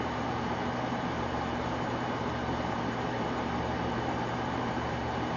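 Steady outdoor night background: a constant low hum and hiss with a steady high-pitched tone above it, and no distinct sounds.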